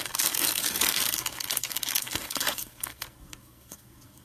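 Small clear plastic parts bag crinkling and crackling as hands open it and pull out a resin part. The crinkling stops about three seconds in, leaving a few faint clicks.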